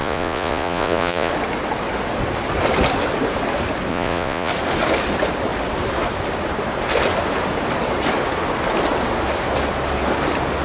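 Outdoor wind and water noise: a steady rush with short louder gusts every second or two.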